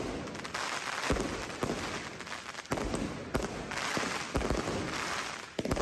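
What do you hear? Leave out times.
Dense New Year's Eve barrage of fireworks and firecrackers, many bangs and crackles overlapping.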